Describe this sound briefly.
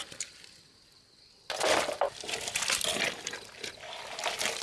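Scattered clinks, knocks and handling noises of dishes and utensils during food preparation.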